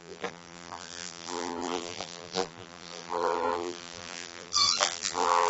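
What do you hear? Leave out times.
Young kittens mewing faintly.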